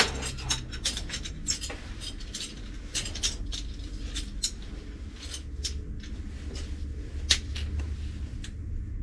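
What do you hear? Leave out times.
Copper tubing and small metal parts handled on a steel workbench: scattered clicks, taps and light clatter, busiest early on, over a steady low hum.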